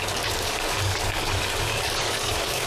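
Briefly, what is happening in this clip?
Battered potato patties (vada) frying in hot oil: a steady sizzle with many small crackles.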